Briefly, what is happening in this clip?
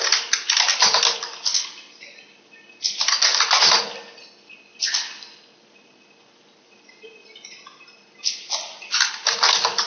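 Computer mouse and keyboard clicking in irregular clusters of quick taps, with short pauses between bursts.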